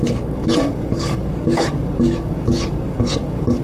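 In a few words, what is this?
spatula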